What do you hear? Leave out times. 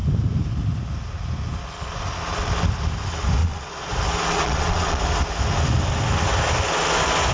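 International 785XL turbo diesel tractor engine running steadily under load while pulling a round baler through hay.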